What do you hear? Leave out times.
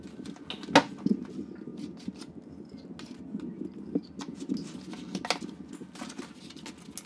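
Soft, irregular ticks, taps and scrapes of two-part epoxy and hardener being squeezed out onto cardboard and stirred together with a wooden stick.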